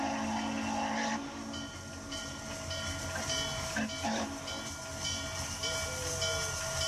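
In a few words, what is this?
steam locomotive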